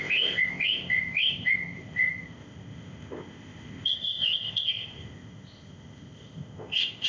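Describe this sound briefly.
Male greater green leafbird (cucak ijo) singing in six bursts of quick, chattering whistled notes, many sliding downward, with short pauses between bursts. A low rumble of traffic runs underneath.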